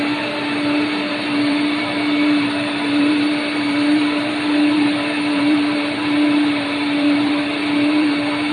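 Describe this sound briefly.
Deep-hole gun-drilling machine running while boring gun barrels.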